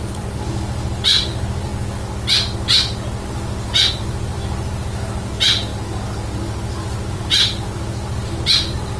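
Squirrel giving seven short, sharp chirps at irregular intervals, over a steady low hum.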